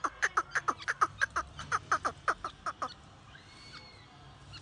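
Grey francolin calling in a fast run of short notes, each falling in pitch, about six a second, which stops about two and a half seconds in.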